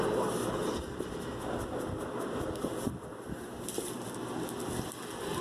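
Rustling, rumbling handling noise from a phone being moved around and rubbed against bedding, with a few faint knocks.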